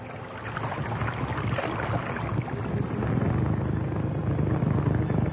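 Small motorboat's engine running with a low rumble, growing louder about halfway through and cutting off abruptly at the end.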